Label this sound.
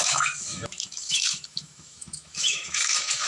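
cabbage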